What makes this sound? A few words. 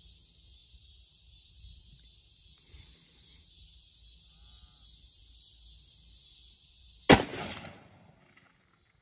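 rifle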